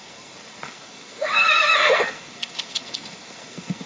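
A horse whinnying once: a wavering call just under a second long that rises at the start and drops away at the end, followed by a few faint light clicks.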